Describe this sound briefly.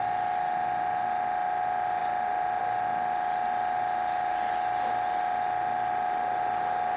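Small electric pressure washer running with a steady high whine.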